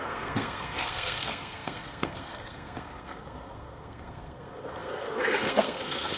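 A pane of glass shatters as a skateboarder rides into it, about half a second in. A second, louder crash of breaking glass comes about five and a half seconds in.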